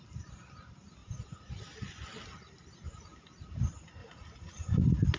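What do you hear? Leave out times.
Mostly quiet.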